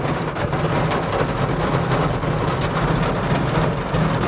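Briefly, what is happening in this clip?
Heavy rain pouring down, a dense, steady patter of drops loud enough to drown out a voice, over a steady low hum.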